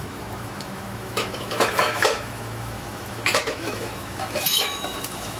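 A metal utensil clinking and scraping against a frying pan in several short bursts while sliced onions are stirred in hot mustard oil. A faint sizzle of frying runs underneath.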